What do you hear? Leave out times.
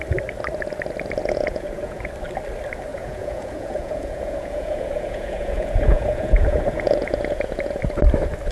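Muffled underwater sound picked up through an action camera's waterproof housing: a steady hum with scattered faint clicks.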